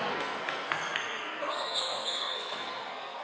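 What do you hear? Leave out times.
Basketball game in a large gym hall: a ball bouncing on the court and sneakers squeaking in short high chirps, under indistinct players' voices that echo in the hall.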